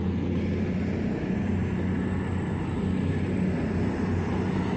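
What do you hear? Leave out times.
CrossCountry Voyager diesel multiple unit passing along the platform, its underfloor diesel engines running with a steady hum and a thin high whistle.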